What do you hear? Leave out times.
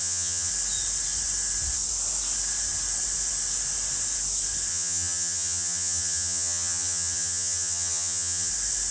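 Steady high hiss with a faint thin whine that drops out now and then, over a low hum: the background noise of the recording, with no distinct sound of the brush.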